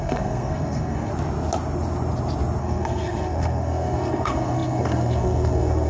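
Pickleball paddles striking a hard plastic ball: several sharp, scattered pops, the loudest about halfway through and another near the end, over a steady low background hum.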